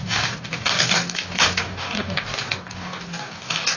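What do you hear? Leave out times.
Plastic snack wrapper crinkling and tearing as it is opened by hand.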